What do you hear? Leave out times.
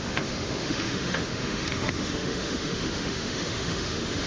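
Steady rush of a mountain stream running over rocks and small cascades.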